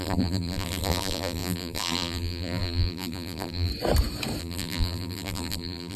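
Scattered light knocks, clicks and rustles as a cordless drill is worked into position among the parts of a van's engine bay. The sharpest knock comes about one and a half seconds in. The drill motor is not running, and a faint steady hum sits underneath.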